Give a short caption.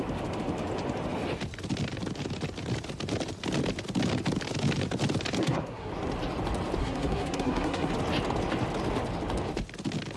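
Horses galloping.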